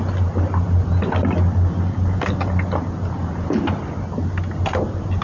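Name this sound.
fishing gear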